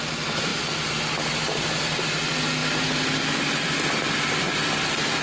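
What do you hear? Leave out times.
A Jeep Wrangler's engine runs at low revs as the Jeep crawls up a dirt trail, growing slowly louder as it comes closer.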